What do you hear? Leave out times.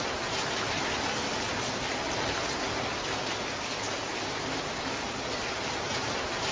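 Torrential downpour: heavy rain falling as a steady, even hiss that does not change.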